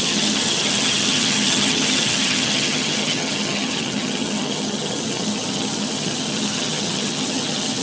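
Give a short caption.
DC-powered N scale model trains running on the track: a steady motor hum with a rushing hiss of wheels on rail, swelling and easing a little as the trains pass closer to and farther from the microphone.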